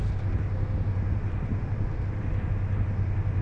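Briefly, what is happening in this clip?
Large farm tractor's diesel engine running steadily under way, with an even low hum, heard from inside the cab.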